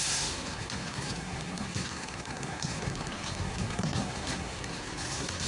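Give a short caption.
A sheet of origami paper crinkling and rustling as hands fold and crease it, in irregular bursts with sharper crackles now and then.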